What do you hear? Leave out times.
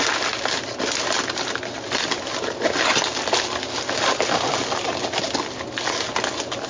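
Plastic courier mailer bag being slit with a folding knife and pulled open by hand.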